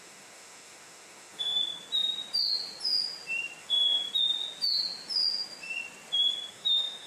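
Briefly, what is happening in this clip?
Caboclinho, a Sporophila seedeater, singing two long phrases of quick, clear, rising whistled notes.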